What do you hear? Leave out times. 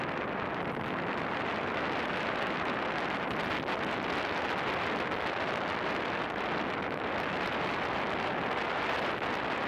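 Steady wind noise buffeting the microphone of a bicycle-mounted phone while riding, an even rushing rumble that never lets up.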